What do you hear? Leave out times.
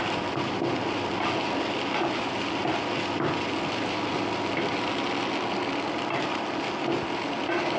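Spatula scraping and knocking against a nonstick frying pan as boiled spiral pasta is tossed with fried vegetables, giving irregular short clicks over a soft steady sizzle.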